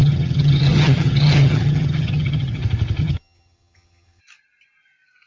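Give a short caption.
Kawasaki Kaze motorcycle's single-cylinder four-stroke engine running loud and close, with a dense, even low firing rhythm.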